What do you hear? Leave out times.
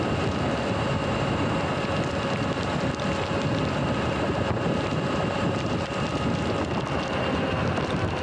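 Sur-Ron Light Bee electric dirt bike riding at a steady speed: an even electric motor and drivetrain whine over tyre hiss on the wet road, with wind buffeting the microphone.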